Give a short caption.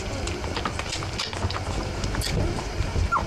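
Three-week-old rough collie puppies giving short, high squeaks and whimpers while nursing.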